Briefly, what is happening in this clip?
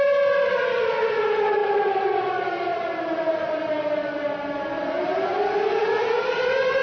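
Civil defense siren wailing.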